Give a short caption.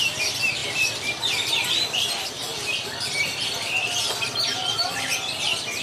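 Many caged songbirds chirping and singing at once: a dense chorus of overlapping high chirps, trills and calls with no pause.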